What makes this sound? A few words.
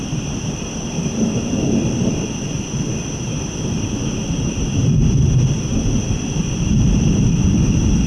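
thunder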